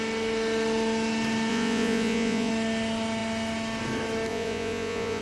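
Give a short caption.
Hydraulic cardboard baling machinery running: a steady mechanical whine of several held tones over a rushing background.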